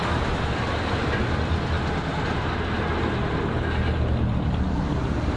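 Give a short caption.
LiAZ-677M city bus with its ZIL V8 petrol engine running as it drives up and passes close by, a steady deep engine drone mixed with street traffic.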